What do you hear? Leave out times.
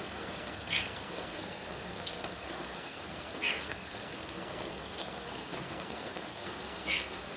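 Steady rain falling, an even hiss throughout.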